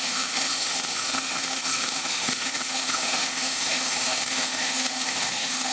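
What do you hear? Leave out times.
Tesla coil arcing, its sparks making a loud, steady buzz whose pitch drifts and sags slowly.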